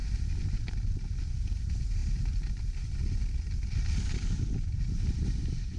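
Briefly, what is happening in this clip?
Wind buffeting an action camera's microphone while skiing at speed: a steady, heavy low rumble.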